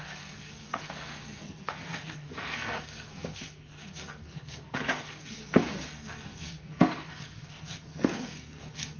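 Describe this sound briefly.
Boilie dough being mixed and kneaded by hand in a bowl: irregular squishing and scraping.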